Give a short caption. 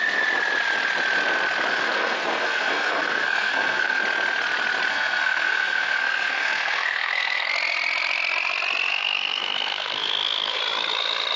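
M35A2 army truck's turbocharged multifuel diesel engine running as the truck drives.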